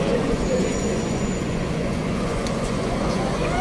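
City street traffic: a steady hum of cars and buses passing, with faint voices of passers-by.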